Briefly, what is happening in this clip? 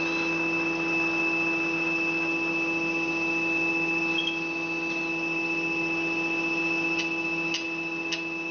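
Table saw running steadily under a round tenon cutter.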